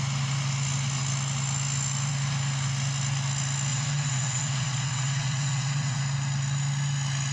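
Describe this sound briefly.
Tracked rice combine harvester running steadily while it harvests: a loud, even engine drone with a thin high whine from the machinery over it.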